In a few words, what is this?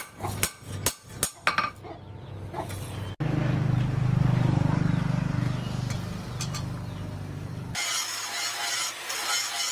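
angle grinder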